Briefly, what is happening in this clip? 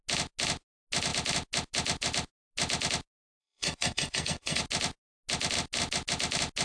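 Sampled typewriter key clacks played by a typewriter-themed word processor as text is typed.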